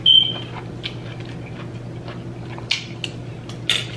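A metal fork scrapes a metal sheet pan with a short high squeak, followed by chewing with a few sharp mouth clicks, over a low steady hum.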